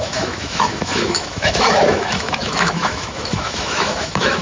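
Two Presa Canario dogs play-wrestling: scuffling, with short dog noises at irregular moments and a sharp click about four seconds in.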